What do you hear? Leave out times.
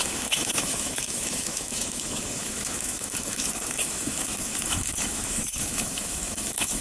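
Fire of dry twigs crackling, with many small irregular snaps and pops.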